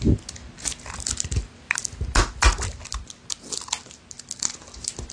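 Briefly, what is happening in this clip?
Clear sticky tape being pulled off a desktop dispenser and torn off, in irregular scratchy crackles.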